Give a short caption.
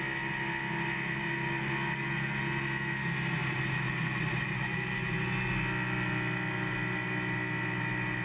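NASCAR race car's V8 engine running hard at speed, heard from inside the cockpit as a loud, steady drone mixed with wind and road noise. Its pitch shifts only slightly as the car laps.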